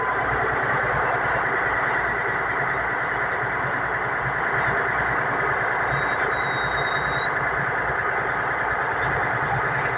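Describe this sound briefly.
Heavy truck tractor's diesel engine running steadily as it hauls a loaded lowboy trailer past at close range, its engine and tyres making a dense, even noise.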